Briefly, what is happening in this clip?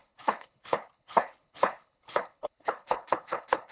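A kitchen knife chopping vegetables on a cutting board in quick, even strokes.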